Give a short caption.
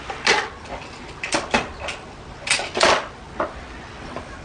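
Sharp clicks and clacks from a Gamo Swarm Fusion 10X Gen2 .22 break-barrel air rifle being handled, about nine at irregular spacing.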